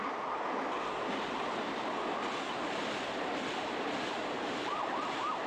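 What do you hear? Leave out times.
Train crossing the railway bridge, a steady rushing rumble.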